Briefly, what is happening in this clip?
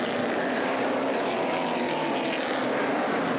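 A pack of street stock race cars' V8 engines running hard together, several engine notes rising and falling as the cars pass through the turn.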